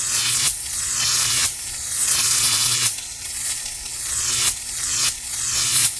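Steady electrical hum and buzz with loud hissing static, in stretches that break and restart every second or so.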